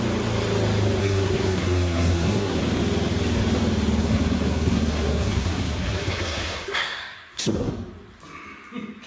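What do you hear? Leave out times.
BMW airhead flat-twin motorcycle engine running at idle with several throttle blips.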